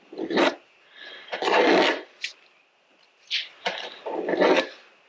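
Several scraping and rubbing strokes of uneven length from an applicator working two-part plastic repair compound into the gouges of a plastic dirt bike gas tank.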